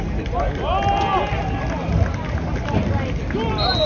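Voices calling and shouting across an outdoor football field during a play, over a steady low rumble, with a single whistle blast starting right at the end as the play ends.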